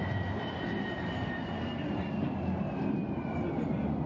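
Salt-mine tourist train passing close by: the mine locomotive and its bench cars rumble on the narrow rails. A thin wheel squeal in two high tones slowly falls in pitch.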